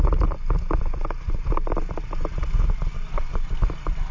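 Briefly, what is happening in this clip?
Small motorcycle running along a rough gravel road, with heavy wind buffeting on the microphone and rapid, irregular clicks and rattles.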